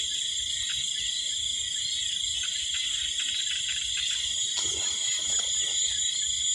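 Night insect chorus: crickets chirring without a break in several high, steady bands. A few faint rustles come about four and a half seconds in.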